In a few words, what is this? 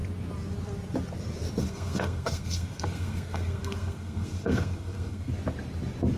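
chainsaw chain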